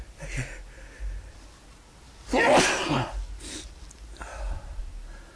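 A person sneezing once, loudly and suddenly, about two and a half seconds in, with short breaths before and after. It is part of a sneezing fit that the person puts down to an allergy to something unknown.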